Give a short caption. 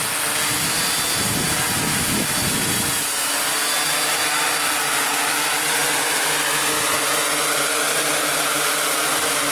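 Hexacopter's six motors and propellers whirring in flight, with several whining tones that rise and fall as the throttle changes. It grows louder as the craft comes in low and close.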